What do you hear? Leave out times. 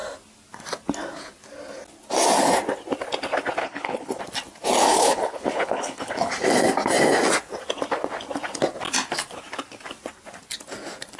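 Close-miked eating sounds. Cup noodles are eaten with chopsticks in a few loud bursts.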